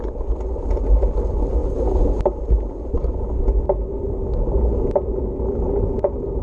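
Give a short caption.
Wind rushing over the microphone of a camera on a moving bicycle, with the tyres rolling on an asphalt path.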